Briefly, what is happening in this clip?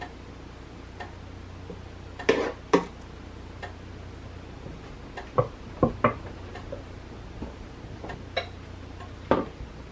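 Scattered clicks and knocks of a silicone spatula and metal spoon against a pan as bagels are turned in a pan of hot water during boiling, with a few short splashy scrapes in between.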